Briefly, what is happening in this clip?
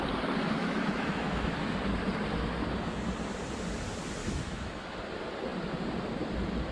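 A few quiet footsteps.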